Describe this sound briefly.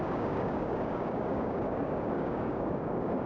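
Steady rush of wind over the microphone of a hang glider in flight, an even airflow noise without pauses.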